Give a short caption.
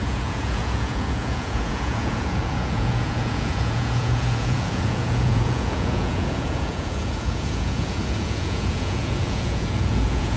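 Steady hiss of rain and wet city traffic, with a low engine hum that grows and fades as vehicles pass.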